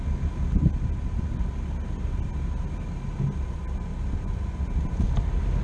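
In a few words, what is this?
vehicle engine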